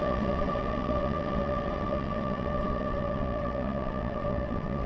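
Metro train pulling out of a station: a steady whine with two clear high tones over a rumbling noise, slowly fading as it moves away.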